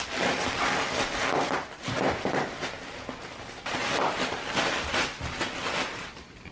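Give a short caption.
Clear plastic sheet crinkling and crackling as a Bernedoodle puppy noses and chews at it, in bursts with a couple of short lulls. A few dull knocks are mixed in.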